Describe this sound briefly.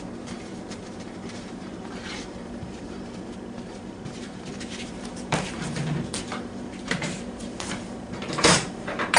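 Light kitchen handling sounds: scattered small clicks and clinks of cookware and utensils.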